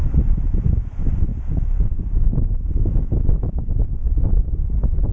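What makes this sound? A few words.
wind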